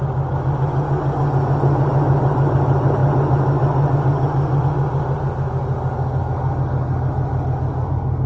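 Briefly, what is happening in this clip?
GM G-body car's engine idling steadily, left running to warm up so the temperature gauge can be watched.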